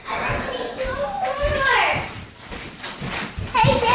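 Young children's voices, chattering and calling out while playing.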